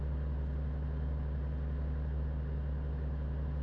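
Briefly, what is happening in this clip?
Log truck's engine running steadily, driving the grapple loader's hydraulics.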